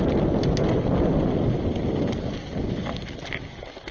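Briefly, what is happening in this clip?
Wind buffeting an action-camera microphone over the rumble of mountain-bike tyres on a loose gravel track, with a few scattered sharp clicks.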